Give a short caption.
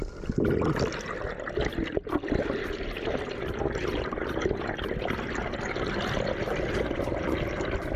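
Water rushing and bubbling close to the microphone, as in an underwater dive.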